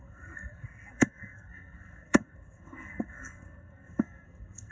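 A large fish-cutting knife chops through red fish flesh and bone onto a wooden log block. There are four sharp chops about a second apart, and the second is the loudest.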